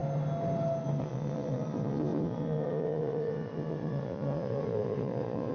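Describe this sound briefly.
JR West 521 series electric train with Toshiba IGBT-VVVF inverters, heard from inside the car: the traction motors' whine, several tones at once, falls slowly in pitch as the train slows for a station. A few double clacks of the wheels over rail joints come through it.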